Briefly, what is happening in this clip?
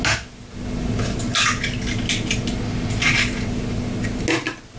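Eggs being cracked on the rim of a glass mixing bowl.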